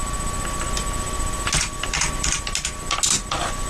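Computer keyboard being typed on: a quick run of about ten keystrokes, starting a little under two seconds in.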